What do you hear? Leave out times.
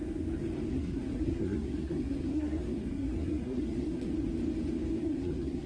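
Cabin noise of a jet airliner taxiing: the steady drone of the engines at taxi power with a low rumble from the wheels rolling over the taxiway, heard from inside the cabin.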